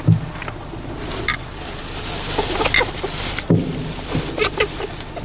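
Hen and her chicks moving in a straw nest: straw rustling, with a few short low clucks and scattered light taps.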